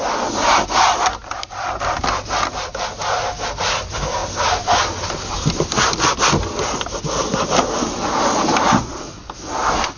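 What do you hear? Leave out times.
A towel wiping a truck's plastic dashboard in rhythmic back-and-forth strokes, rubbing in a protectant dressing.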